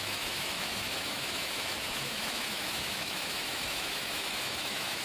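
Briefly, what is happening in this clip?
A loud, steady, even hiss that does not change, with no pops or bangs.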